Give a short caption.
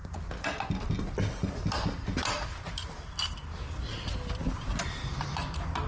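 Scattered light metallic clicks and taps as a snap ring and spring retainer are worked toward their groove in an automatic transmission's piston bore, with the retainer held down against a stiff spring.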